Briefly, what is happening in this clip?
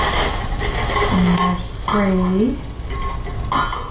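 Plastic wrapping crinkling as it is handled and pulled off metal camping pots and cups.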